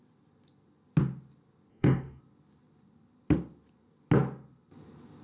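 Metal springform cake pan full of sponge batter dropped onto the counter, four knocks in two pairs, each with a short ringing tail. This knocks the air bubbles out of the batter before baking.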